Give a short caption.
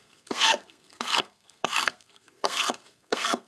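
Gritty firework powder being brushed across a wooden tabletop onto a sheet of paper.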